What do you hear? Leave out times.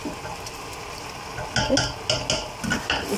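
Long wooden spoon stirring thick cooked mustard-greens saag in a large aluminium pot.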